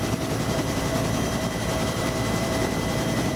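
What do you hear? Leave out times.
Bell UH-1B Huey helicopter running, heard from inside its cabin at the open door: the steady whine of its Lycoming T53 turbine over the fast, even beat of the two-bladed main rotor.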